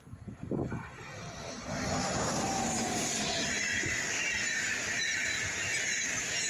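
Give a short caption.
Locomotive-hauled passenger train passing close by at speed.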